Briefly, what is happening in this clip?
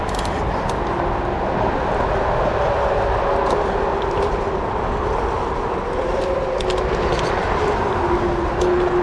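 Techlife L5 electric scooter riding over a bumpy dirt trail: a faint motor whine drifting in pitch with speed, over tyre rumble and wind on the microphone.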